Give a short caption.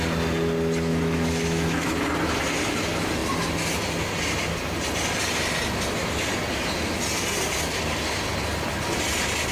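Norfolk Southern freight train 67X climbing past, its freight cars rolling by with steady wheel clatter on the rails.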